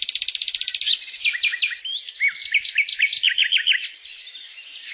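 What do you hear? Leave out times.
Nightingale singing a long series of varied phrases: fast runs of repeated notes, trills and single whistled notes, with short pauses between phrases.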